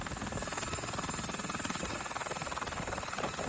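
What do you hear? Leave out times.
Aérospatiale SA342J Gazelle helicopter hovering just off the ground, its Turbomeca Astazou XIVH turboshaft running at hover power after a compressor wash with a steady high whine over the low beat and rumble of the rotor.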